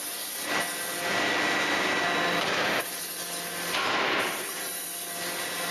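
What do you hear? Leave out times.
A 3-ton hydraulic closed-die drop forging hammer striking a red-hot billet.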